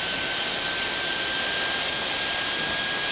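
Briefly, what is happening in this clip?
JetJoe 1400 model jet turbine engine running, a loud high whine over a rushing hiss. It spools up as the throttle is advanced from about a quarter to three-quarters.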